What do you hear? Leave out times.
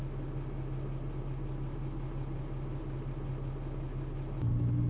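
Tractor engine running steadily, heard from inside the cab.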